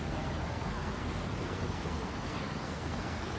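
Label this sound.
noise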